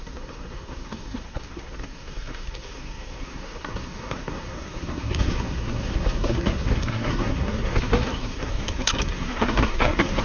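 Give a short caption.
Mountain bike rolling fast down a dirt singletrack: a dense crackle of tyres over dirt and pine litter, dotted with sharp clicks and rattles from the bike, over a low wind rumble on the camera microphone.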